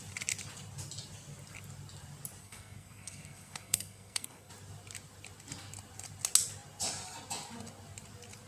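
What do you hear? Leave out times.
Small Phillips screwdriver undoing the tiny screws of a smartphone's internal metal cover plate: scattered light clicks and ticks of the tool on screws and frame, a handful of them at irregular moments, over a steady low hum.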